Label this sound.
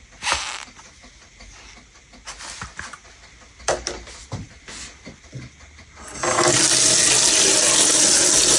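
water tap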